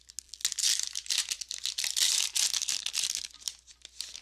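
Foil wrapper of an Upper Deck Allure hockey card pack being torn open and crinkled by hand: a dense crackling of tearing, crumpling foil that starts about half a second in and thins out near the end.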